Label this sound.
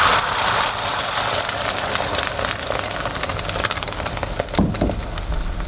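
frying egg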